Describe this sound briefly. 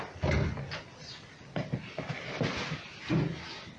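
Scattered knocks and scraping as the parts of a submersible pump are handled and wiped clean.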